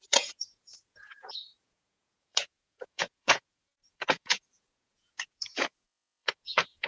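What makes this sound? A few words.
clicks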